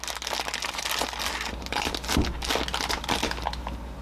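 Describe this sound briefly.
Parchment paper crinkling and rustling in irregular bursts as it is folded and pressed around a sandwich.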